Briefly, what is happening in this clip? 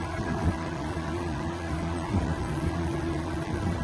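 A steady mechanical hum with a constant whine, over an uneven low rumble of wind on the microphone.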